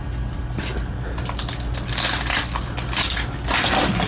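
Foil wrapper of a 2019 Donruss football card pack crinkling as it is torn open by hand, in a run of crackly bursts from about two seconds in.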